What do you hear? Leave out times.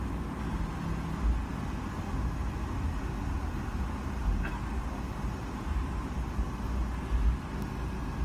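Cabin noise of a Boeing 757-200 taxiing after landing: a steady deep rumble from the idling jet engines and the wheels rolling on the taxiway, with a low hum and a few small bumps.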